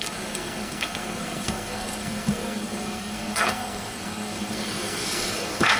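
Hands handling a disassembled smartphone and its small parts on a silicone repair mat: scattered light clicks and taps, a sharper clatter about three and a half seconds in and a louder burst of clicks near the end, over a low steady hum.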